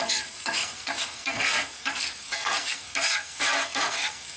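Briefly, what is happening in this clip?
Metal spatula chopping and scraping ribeye, pepperoni, salami and onions on a hot Weber flat-top griddle, with rapid irregular clacks of steel on the griddle plate over a steady sizzle of frying in beef fat.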